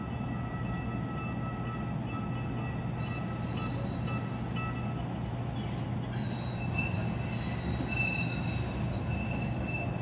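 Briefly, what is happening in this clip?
Siemens light rail train running along street track and passing close by, with a steady hum and high whine.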